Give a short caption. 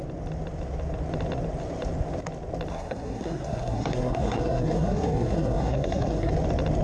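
Riding noise from a bicycle on a paved city bike lane: a steady rumble of wind on the microphone and tyres on the pavement, with street traffic passing alongside and a few sharp clicks from bumps or rattles.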